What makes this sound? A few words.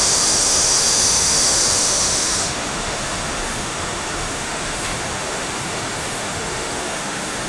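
hiss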